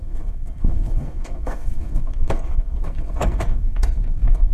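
Irregular plastic clicks and knocks as a slocket adapter carrying a Pentium III and its heatsink is handled and pushed back into the motherboard's Slot 1 inside a computer case.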